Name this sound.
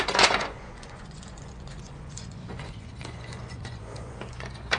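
tape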